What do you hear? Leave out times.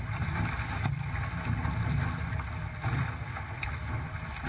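Water rushing and splashing along a Hobie 16 catamaran's hull under sail, with wind buffeting the microphone and short knocks of waves against the hull.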